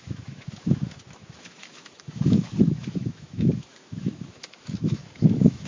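German shorthaired pointer paddling and wading through shallow marsh water, a run of irregular soft, low splashes that come more often in the second half.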